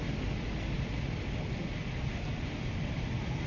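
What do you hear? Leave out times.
Steady street-traffic rumble of motor vehicles running nearby, with a deep low hum and no distinct events.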